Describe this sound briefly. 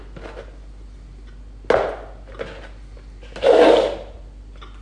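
A cardboard fried-chicken bucket being handled as a hand rummages in it for a piece.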